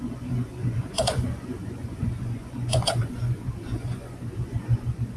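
Two faint computer mouse clicks, about a second in and again about three seconds in, each a quick double tick of button press and release, over a faint low hum.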